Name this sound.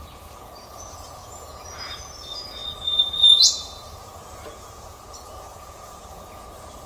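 bird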